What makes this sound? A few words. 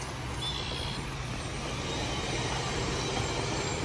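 train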